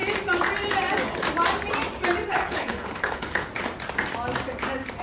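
A small group applauding, with rapid hand claps and voices calling out over them, in acclaim for an announced winner.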